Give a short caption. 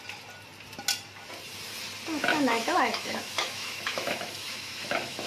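Sliced onions sizzling as they fry in hot ghee in a clay pot while being stirred, the spoon clicking against the pot several times.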